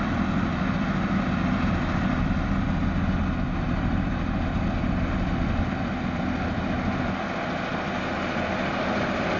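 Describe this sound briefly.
Heavy diesel engines of a motor grader and a road roller running steadily at work, a loud continuous rumble with no letup.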